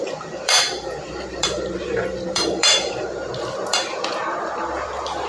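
Metal fork clinking and scraping against a plate while food is scooped up: about five sharp clinks, the loudest about half a second in and about two and a half seconds in.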